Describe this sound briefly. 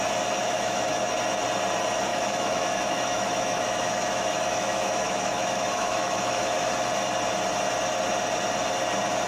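Milling machine spindle running steadily, a constant whine over motor hum, while an edge finder in the spindle is used to locate the workpiece edge.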